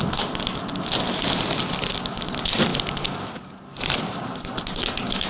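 Trading-card pack wrapper crinkling and tearing as a pack is opened and the cards are handled, in a run of sharp crackles with a short pause a little past halfway.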